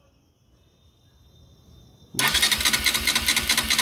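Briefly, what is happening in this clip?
Bajaj Pulsar NS200's electric starter cranking the single-cylinder engine in two bursts of rapid, even chugging without firing, with a sharp click just before the first. This is a dry compression test with a gauge in the spark-plug hole and the throttle wide open. It reads about 7.5 kg/cm², which is taken as roughly fine.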